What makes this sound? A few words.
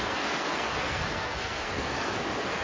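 sea waves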